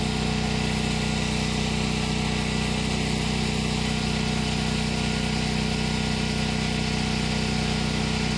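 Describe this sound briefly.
A motor running steadily at an even pitch, a constant mechanical hum that does not change.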